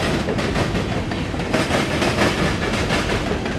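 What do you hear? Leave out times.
CSX local freight train rolling past at close range.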